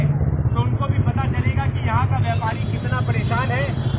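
Voices talking indistinctly over a steady low rumble of road traffic and engines.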